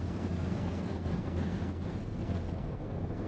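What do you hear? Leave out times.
Boat engine running with a steady low hum, under wind buffeting the microphone and water rushing past.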